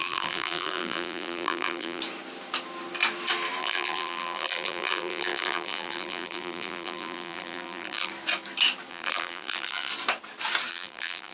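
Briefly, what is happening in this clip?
Metal parts of a motorcycle exhaust clinking and knocking as they are handled and worked with hand tools, in scattered sharp taps.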